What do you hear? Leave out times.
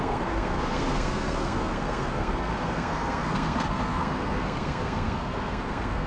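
Steady city road traffic noise of passing cars, heard from a moving bicycle with wind rumbling on the microphone.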